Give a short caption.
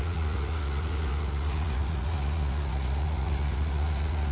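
Truck-mounted borewell drilling rig running: its engine and air compressor give a steady, loud deep hum over a broad hiss.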